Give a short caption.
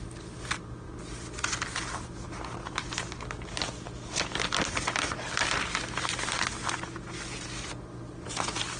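A stack of vintage paper documents and receipt slips being leafed through and handled by hand: irregular rustling and crinkling with crisp flicks and crackles as sheets are turned and lifted.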